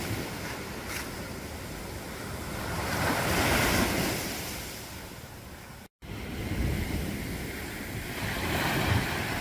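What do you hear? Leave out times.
Sea waves washing against rocks and the shore, swelling louder in several surges, with wind rumbling on the microphone.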